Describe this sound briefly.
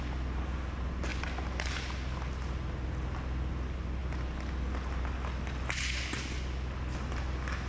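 Inline hockey play.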